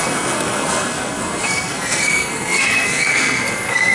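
Steady city street noise with thin, high squealing tones that come and go, strongest in the second half.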